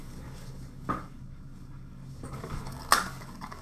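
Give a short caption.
Trading cards and their packaging being handled by hand: tearing and crinkling of wrapping.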